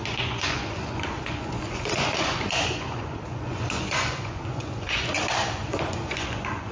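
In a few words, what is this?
wooden blocks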